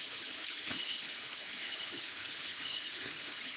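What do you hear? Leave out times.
Forest insects.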